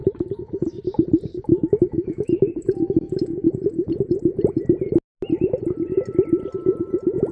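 Clear glass ASMR cup (a 'rhythm wind-chime cup') worked against the microphone in rapid rhythmic strokes, giving a fast run of hollow, wet-sounding pops and taps many times a second. The sound cuts out for a moment about five seconds in.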